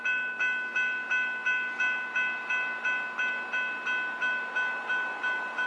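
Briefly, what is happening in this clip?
Railroad grade-crossing warning bell ringing in rapid, evenly spaced strokes.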